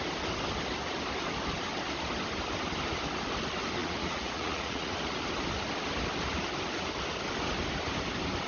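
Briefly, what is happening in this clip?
Mountain stream rushing and splashing over rocky cascades and small waterfalls.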